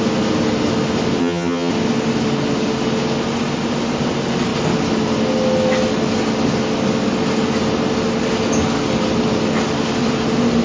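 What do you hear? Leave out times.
Inside the cabin of a moving 2000-built ZiU-682G-012 trolleybus.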